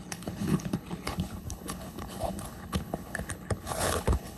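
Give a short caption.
Handling noise of a nylon roller bat bag: fabric rustling and scattered small clicks as its pockets and zipper pulls are worked.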